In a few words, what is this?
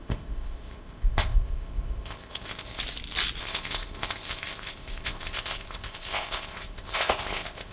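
card pack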